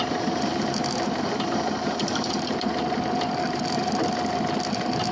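Fishing reel being wound steadily against the pull of a hooked fish, a steady mechanical whirr with light clicks.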